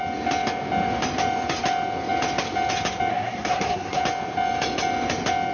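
Railroad crossing bell ringing its evenly repeated kan-kan tone while a train rushes past. The train's noise is studded with rapid, irregular clicks of wheels over the rails.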